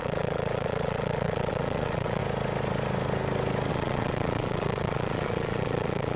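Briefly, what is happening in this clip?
Briggs & Stratton 344 cc single-cylinder engine of a self-propelled brush mower running steadily while the machine mows tall grass.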